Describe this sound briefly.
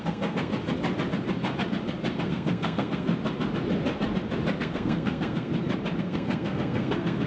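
A long train of coaches rolling past with a steady clatter of wheels over the rails, under the hard-working exhaust of BR Britannia Class 4-6-2 no. 70000, which is climbing a 1 in 60 bank with 13 coaches and a dead diesel behind.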